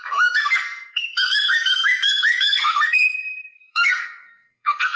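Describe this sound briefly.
Cockatiel singing in chattering phrases of rapid repeated notes and short whistles, with brief pauses between phrases.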